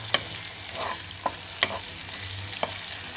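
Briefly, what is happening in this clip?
Sliced onions and ginger-garlic paste sizzling in hot oil in a non-stick frying pan while a wooden spatula stirs them, knocking and scraping against the pan several times.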